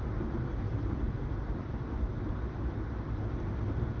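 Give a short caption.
Steady road and tyre noise heard inside a moving car's cabin, low and rumbling.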